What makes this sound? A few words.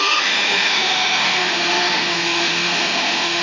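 chainsaw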